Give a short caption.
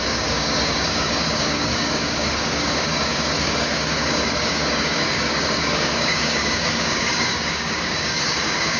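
Sawmill saw running steadily, an even machine hum and hiss that shifts briefly in level a few times.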